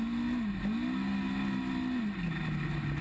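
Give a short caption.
Polaris RZR side-by-side's engine heard from the driver's seat while driving a trail, the throttle opening and closing so the engine note rises and falls several times.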